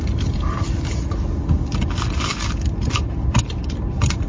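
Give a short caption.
Irregular rustling, scraping and clicking of trash and a plastic bottle being handled in a car, over the steady low hum of the running car.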